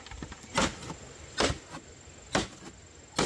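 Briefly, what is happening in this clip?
Machete chopping into bamboo.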